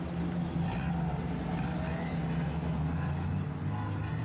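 Lamborghini Gallardo's V10 engine running at low revs as the car rolls past, a steady low drone.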